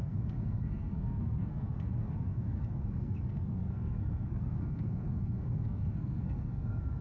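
Cabin noise inside an Airbus A330-300 descending on approach: a steady low rumble of the engines and airflow.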